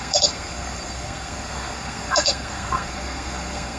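Computer mouse button clicks: two quick double clicks about two seconds apart, with a fainter click shortly after the second, against near silence.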